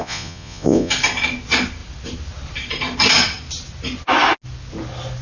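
Metal parts and tools being handled on a surface grinder: scattered light clinks and knocks about a second apart, ending in two loud sharp knocks.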